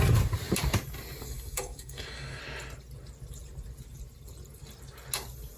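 Handling noises at an open gas furnace cabinet as it is being powered up: a knock just after the start, a few sharp clicks, and a brief hiss about two seconds in, over a low steady hum.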